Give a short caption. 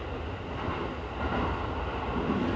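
Electric commuter train running on the rails, heard from inside the front of the car: a steady rumble of wheels and running gear, with occasional clacks over the track.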